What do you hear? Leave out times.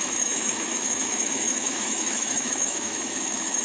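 Airbus H145 helicopter running on the ground before take-off, its twin Safran Arriel turboshaft engines giving a steady high whine over the rotor noise.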